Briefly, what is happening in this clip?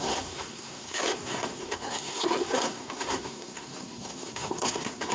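A small folding metal wood stove being unfolded and assembled by hand: a series of sharp metallic clicks and light clanks as panels and parts are snapped together, over a steady background hiss.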